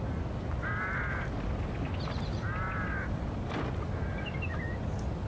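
A bird calling: a faint call, then two calls of about half a second each. A single sharp click comes about three and a half seconds in, followed by a few faint chirps.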